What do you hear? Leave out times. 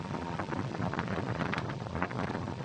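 Wind buffeting the microphone on the deck of a moving car ferry, over the rush of the wake along the hull and a low steady rumble from the ship, with a thin steady tone.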